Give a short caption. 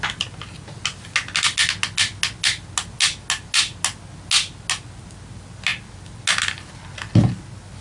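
Hot glue gun trigger clicking repeatedly as glue is fed.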